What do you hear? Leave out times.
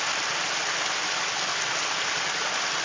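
Mountain stream rushing over rocks, a steady wash of water.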